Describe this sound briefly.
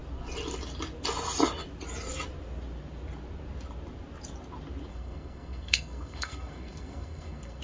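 Close-miked eating sounds: a person chewing seafood noodles and kimchi, with soft wet mouth clicks scattered throughout.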